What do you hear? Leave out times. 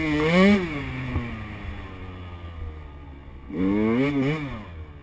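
KTM 125 EXC two-stroke enduro bike being ridden, its engine revving up and dropping back in four throttle surges as it climbs through the revs and falls off between them.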